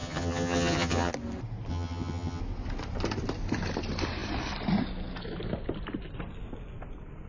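A car tyre rolling onto a bag of dry pasta, crunching and crackling densely for about two seconds. The tyre then presses on liquid-filled balloons and a plastic cola bottle, giving scattered cracks and pops, with one sharp crack about three and a half seconds in.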